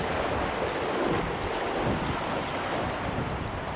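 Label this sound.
river rapids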